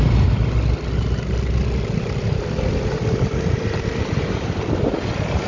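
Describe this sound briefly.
Steady wind rumble on the microphone from riding a Honda Click 125i scooter.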